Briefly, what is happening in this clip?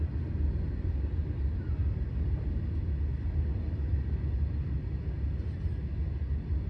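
Indian Railways goods train of BOXN open-top wagons rolling past: a steady low rumble of wheels on rail.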